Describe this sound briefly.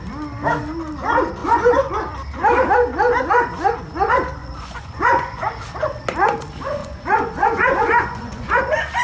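Farm animals calling: a fast run of short, repeated calls.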